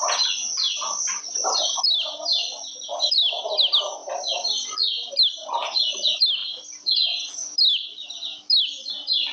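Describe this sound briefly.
Female kecial kuning white-eye giving its 'ciak ciak' call.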